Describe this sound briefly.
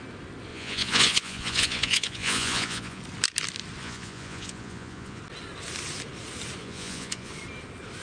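Tent fabric rustling and tent poles knocking as a dome tent is spread out and its poles are fitted.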